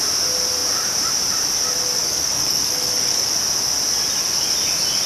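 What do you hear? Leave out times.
Steady high-pitched drone of midsummer insects.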